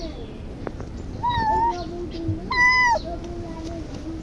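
Kittens meowing: two high-pitched meows about a second and a half apart, with a fainter, lower mew drawn out between and after them.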